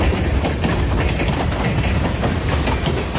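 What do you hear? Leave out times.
Freight cars of a passing train, mostly tank cars and hoppers, rolling by: a steady rumble of steel wheels on rail with quick clicks as the wheels cross the rail joints.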